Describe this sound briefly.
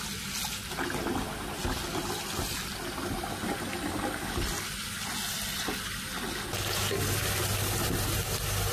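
Tap water running into a plastic bowl as long-grain rice is rinsed by hand, with splashing.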